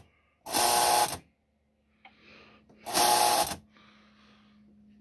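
Lionel 3672 Bosco milk car's electric mechanism buzzing in short bursts as the uncoupling-track controller is pressed, working the milkman to push milk cans out onto the platform. Two buzzes come about two seconds apart, after the tail of a third at the very start, with a faint steady hum between them.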